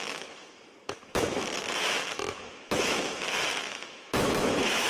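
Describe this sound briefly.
A 1-inch, 49-shot fireworks cake firing its final shots.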